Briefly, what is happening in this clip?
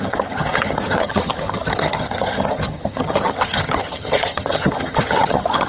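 Sheet of A5 copy paper being folded and creased by hand against a tabletop: crisp rustling and crackling with many irregular sharp taps and clicks as the folded plane is pressed and handled.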